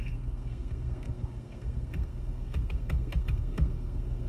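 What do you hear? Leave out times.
Typing on a MacBook Air laptop keyboard: faint, irregular key clicks.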